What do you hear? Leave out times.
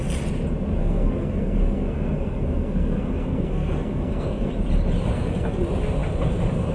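Passenger train running, a steady low rumble of wheels and carriage heard from inside the car.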